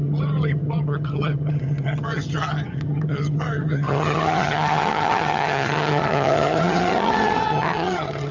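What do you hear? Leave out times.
Nissan S13 drift car engines revving in repeated rising and falling sweeps over a steady engine drone.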